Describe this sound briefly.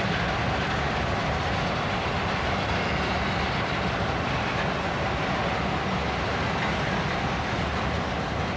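Freight train of open hopper cars rolling past, with steady steel-wheel-on-rail noise.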